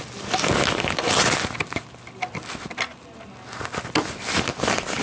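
Close handling noise: rustling and scattered light clicks as the screws of an iMac's memory access door are turned back in, with a quieter lull in the middle.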